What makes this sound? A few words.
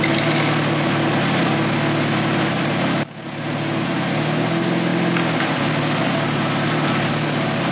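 angle grinder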